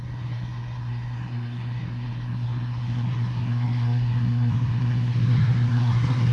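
An approaching train: a low, steady drone that grows gradually louder as the locomotive draws nearer.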